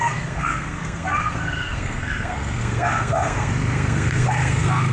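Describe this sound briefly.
Dog barking repeatedly.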